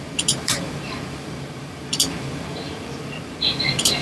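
Computer mouse buttons clicking a few times in short bursts, with the sharpest click about three-quarters of a second in and more just after two seconds, over faint room tone.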